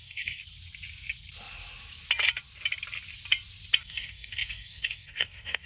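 Steady chirring of swamp insects, with scattered light clicks and knocks of camp gear being handled: a gas-canister stove fitted together, then a knife on a cutting board.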